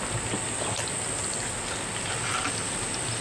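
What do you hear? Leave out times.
Meat patties frying in oil in a frying pan, a low steady sizzle, with a few short clicks as more raw patties are set into the pan.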